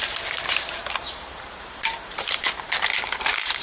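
Crinkly packet of instant cappuccino being torn and handled, rustling on and off, with two sharp knocks about two seconds in.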